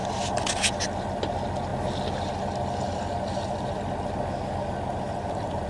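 Fishing boat's engine running steadily under way, a low drone with wind and water hiss over it. A few sharp clicks and knocks on deck come about half a second in and again near the end.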